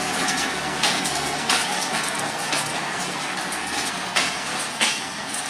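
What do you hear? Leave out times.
Passenger coaches of a departing express train rolling away on the track. The wheels click over rail joints, and the noise fades steadily as the train draws off.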